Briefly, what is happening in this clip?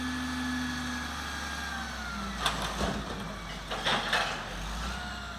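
Front-loader garbage truck's diesel engine revving up and down as it works its hydraulic forks.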